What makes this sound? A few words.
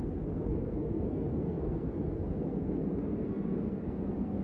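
wind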